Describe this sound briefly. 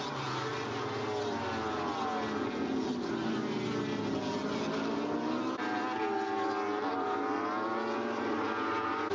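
Several World Superbike racing motorcycles at racing speed, their engines revving hard, pitch climbing through the gears and dropping on downshifts, overlapping one another. The sound switches abruptly a couple of times.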